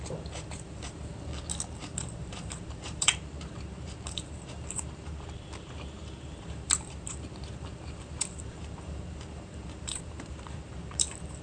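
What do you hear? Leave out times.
Close-miked chewing of chow mein noodles, with many short wet mouth clicks and smacks scattered throughout.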